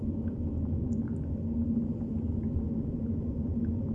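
Steady low kitchen rumble with a hum, broken only by a few faint small ticks.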